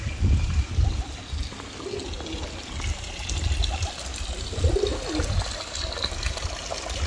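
Outdoor ambience: a few low bird calls, about one and a half and four and a half seconds in, over an uneven low rumble.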